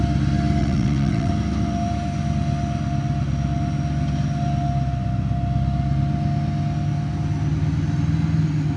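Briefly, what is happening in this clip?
Dump truck engine running as the truck pulls away over rough dirt with its bed raised after tipping a load of gravel, slowly fading as it moves off.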